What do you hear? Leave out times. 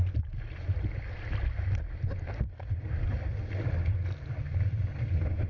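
Wind buffeting the microphone of a surfboard-mounted camera, with water rushing and spray hissing along the board as it rides waves; the hiss surges louder now and then.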